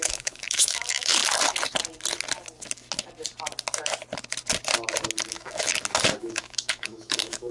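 Plastic-foil wrapper of a trading-card pack being torn open and crinkled by hand, a dense run of crackles and rustles that is loudest about one and a half seconds in, then the cards being slid out and handled.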